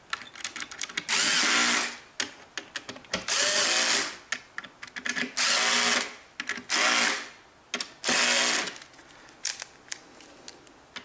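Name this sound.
cordless drill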